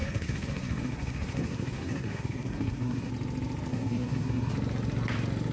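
A motorcycle engine running steadily, with people talking in the background.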